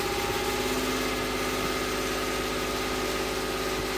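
The Leyland L60 engine of a Chieftain Mk10 tank, a two-stroke opposed-piston multi-fuel diesel, running steadily.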